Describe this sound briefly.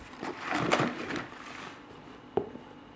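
Handling noise as a sneaker is taken out of its cardboard shoebox.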